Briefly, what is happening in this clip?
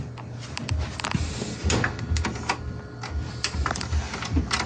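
Handling noise: irregular clicks and rustles of a phone being carried and moved around, with a press of a VCR front-panel button among them.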